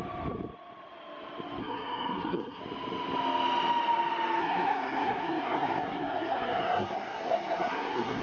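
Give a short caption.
Newag Impuls 2 electric multiple unit pulling into a station and braking, its traction motors whining in a tone that falls steadily in pitch as the train slows.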